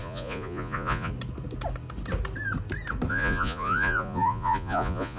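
Alaskan Klee Kai puppy whimpering: a run of short, high whines from about halfway through, over scattered soft clicks and scratches.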